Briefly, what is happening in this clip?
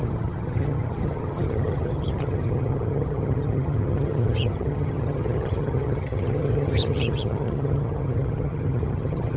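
A steady low rumble with scattered short, high bird chirps over it.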